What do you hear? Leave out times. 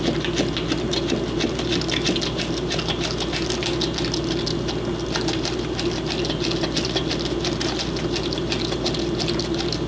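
A corgi mouthing and nibbling a whole egg, with dense, rapid small clicks and scrapes of teeth on eggshell over a steady low hum.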